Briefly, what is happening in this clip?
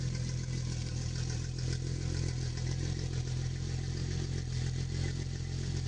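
Mercury 225 EFI four-stroke outboard motor running steadily at idle.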